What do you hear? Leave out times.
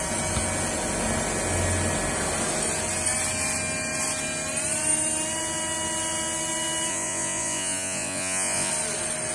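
Small 365-size brushed DC motor (3–12 V) running unloaded on an adjustable bench power supply with a steady whine.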